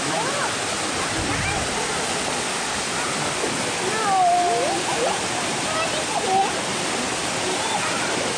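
Steady rushing of a waterfall pouring down a rock face, with voices of people calling out and chattering over it.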